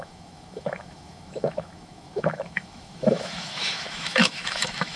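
A person chewing a Larabar, a soft date-based snack bar, close to the microphone, with short moist chews coming a little more than once a second. About three seconds in, louder noise sets in, with a sharp click about a second later.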